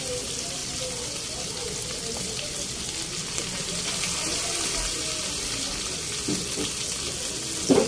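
Whole round scad (galunggong) frying in a pan of hot oil: a steady sizzle with fine crackling. A couple of short sharp knocks come near the end.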